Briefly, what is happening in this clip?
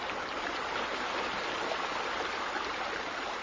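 Steady rush of running, splashing water.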